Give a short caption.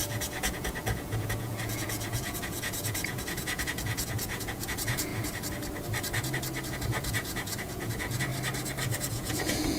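Felt-tip pen scratching on paper as it colours in with quick back-and-forth strokes, in bursts that come and go.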